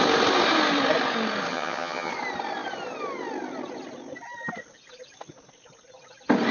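An electric woodworking power tool runs, is switched off and winds down with falling whines, leaving a few small clicks. It then starts up again suddenly, loud, a little after six seconds in.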